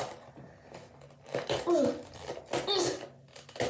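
A small cardboard package being picked and pulled at by hand, with a few sharp clicks and light rustling: a box that is hard to get open. Two short vocal sounds from a child come about midway, as if from effort.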